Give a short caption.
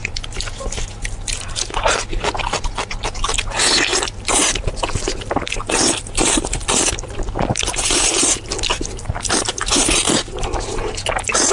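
Close-miked eating of pork tails: wet chewing and biting with irregular smacking clicks as the soft meat is pulled from the bone at the mouth.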